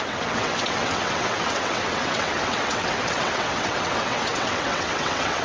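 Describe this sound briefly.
Heavy rain falling steadily, with scattered sharp drop ticks over an even hiss.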